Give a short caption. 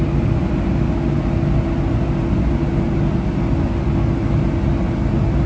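Steady machine hum with a low steady tone running through it.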